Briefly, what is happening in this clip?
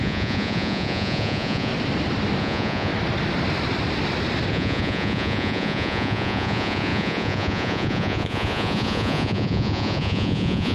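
Steady rushing of a waterfall and rocky river rapids in heavy flow, with wind buffeting the microphone.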